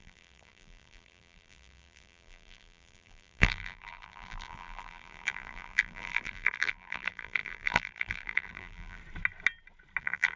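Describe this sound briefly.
Underwater sound through a camera's waterproof housing during a spearfishing dive.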